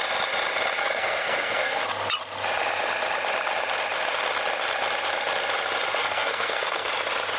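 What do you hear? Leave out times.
Vertical bandsaw running and cutting through a metal plate, a steady rasping whine with shifting tones.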